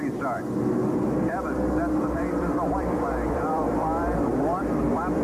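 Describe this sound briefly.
A pack of modified stock cars racing on a short oval, their V8 engines at full throttle. The pitch of many engines swells and falls continuously as the cars pass and go through the turns.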